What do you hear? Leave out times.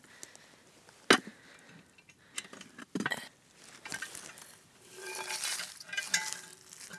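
Clinks and knocks of a cast iron lid and hot charcoal briquettes as the coals are tipped and knocked off the lid. Scattered sharp knocks.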